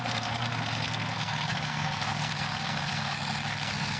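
Monster truck engines idling steadily.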